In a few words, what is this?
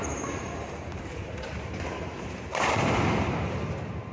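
badminton racket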